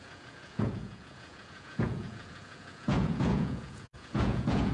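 Brass band's marching drums beating time: single strokes about one a second at first, then quicker paired strokes from about three seconds in.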